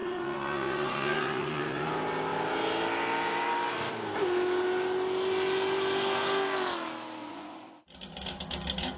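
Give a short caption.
Ford F100's small-block V8 on a straight-through Black Widow exhaust with an X-pipe, accelerating hard.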